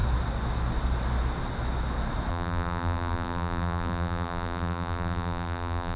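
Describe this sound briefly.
Steady outdoor background noise: a low, even rumble of the kind distant traffic makes, with a steady high-pitched hiss above it.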